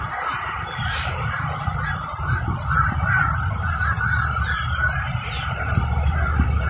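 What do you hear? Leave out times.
A flock of birds calling noisily and continuously, with a steady low rumble underneath.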